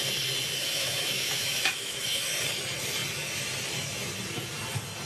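Electric hand mixer running steadily, with a low hum and a high whine, creaming butter and icing sugar for cookie dough. Two short knocks come about one and a half seconds in and near the end.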